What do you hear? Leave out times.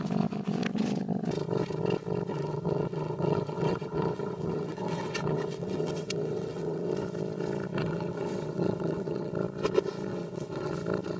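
Domestic cat vocalising: a few short sounds.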